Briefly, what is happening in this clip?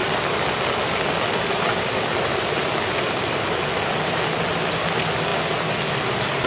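Steady rush of water in a downpour, with cars driving through floodwater on a flooded street and throwing up spray.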